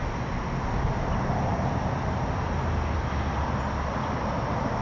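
Insects trilling steadily, a continuous high hum of outdoor ambience over a low rumble.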